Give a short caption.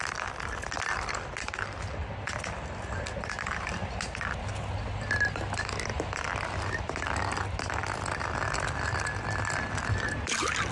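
Bottles knocking and clinking as they roll and bounce down concrete steps, in several separate runs of rapid sharp strikes.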